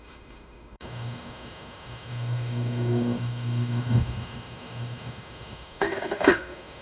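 Ultrasonic cleaner running with rifle parts in its bath: a steady electrical hum with a hiss over it, starting suddenly about half a second in. A brief higher-pitched sound comes near the end.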